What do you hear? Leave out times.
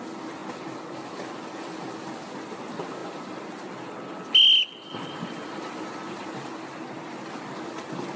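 A swimming instructor's whistle gives short, sharp blasts.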